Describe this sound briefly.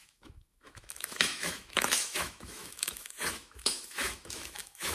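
Hands squeezing and kneading a thick clay-and-glitter slime.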